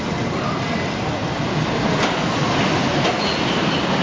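A roller coaster train running along a wooden coaster's track, a steady rumble with scattered clicks that grows slightly louder.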